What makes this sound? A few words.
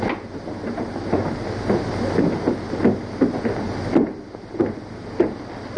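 footsteps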